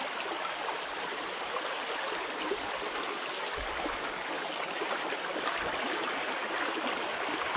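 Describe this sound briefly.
Shallow, fast-flowing stream running over a gravel bed.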